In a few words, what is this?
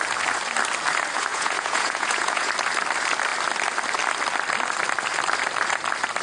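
crowd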